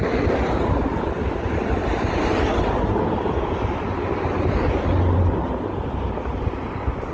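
A passing train: a steady noise that builds to its loudest about two to three seconds in and then slowly fades.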